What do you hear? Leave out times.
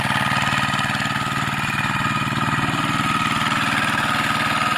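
Engine of a two-wheel hand tractor with cage wheels running steadily at an even speed while it works a flooded rice paddy.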